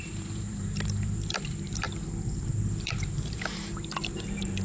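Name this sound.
fishing tackle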